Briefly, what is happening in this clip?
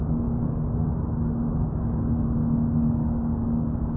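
Old Town ePDL kayak's electric drive motor running with a steady hum, its pitch wavering slightly.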